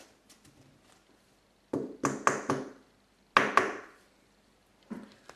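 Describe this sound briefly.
Hands handling cards and things on a table.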